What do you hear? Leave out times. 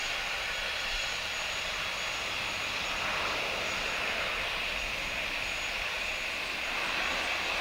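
Airbus A320-232 airliner's jet engines whining steadily as it lands and rolls out on the runway.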